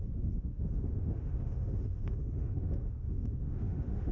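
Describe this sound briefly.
Wind buffeting a GoPro camera's microphone during a fast ski run through powder snow, with skis running through the snow.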